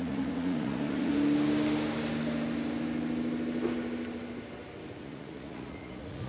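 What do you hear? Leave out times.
Nissan GT-R R35's twin-turbo V6 pulling away and accelerating, its note climbing and dropping back with each gear change.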